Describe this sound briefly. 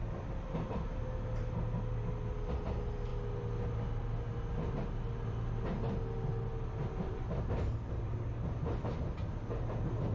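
Enshu Railway electric train (2004F set) running along the line, heard from on board.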